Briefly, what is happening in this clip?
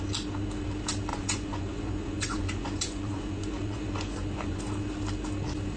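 Close-miked chewing and biting of a soft flatbread wrap filled with shredded potato.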